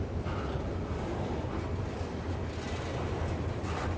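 Double-stack container train's well cars rolling past: a steady low rumble of steel wheels on rail, with a couple of brief clatters about half a second in and near the end.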